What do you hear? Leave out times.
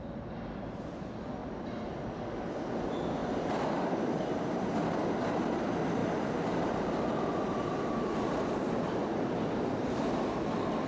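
R68 subway train pulling into an underground station.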